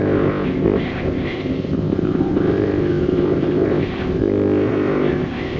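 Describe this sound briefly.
A TM Racing EN 300 Fi fuel-injected four-stroke single-cylinder enduro bike's engine, ridden hard on a dirt track.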